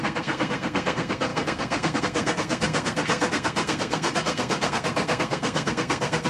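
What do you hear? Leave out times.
Two steam locomotives, NM25 and W22, double-heading a train past at speed, their exhausts chuffing in a fast, steady rapid-fire beat.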